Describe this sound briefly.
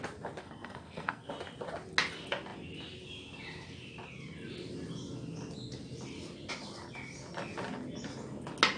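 Wooden spatula stirring a thick flour-and-hot-water dough in a stainless steel bowl: sticky scraping and squelching with irregular knocks of wood on metal.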